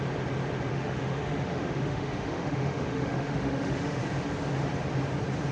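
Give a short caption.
Caramel popcorn production line machinery running steadily: a constant low hum under a wash of machine noise.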